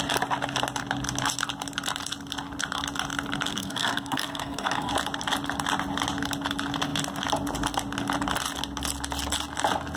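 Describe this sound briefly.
Metallic foil snack pouch crinkling and crackling as it is handled and its seal is peeled open by hand, with many quick irregular crackles.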